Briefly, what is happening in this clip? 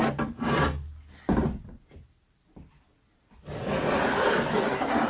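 Hard plastic rifle case being opened.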